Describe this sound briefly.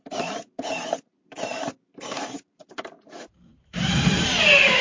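Cordless drill/driver driving screws into stacked particle board. There are a few longer runs of the motor.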